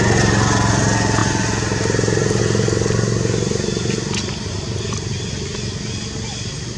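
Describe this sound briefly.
A motor vehicle passing.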